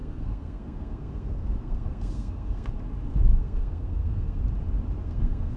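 2016 Honda Pilot AWD in sand mode crawling over a steep, rutted dirt slope with its traction control working: a low, uneven rumble of engine, tyres and suspension heard inside the cabin. A brief hiss comes about two seconds in.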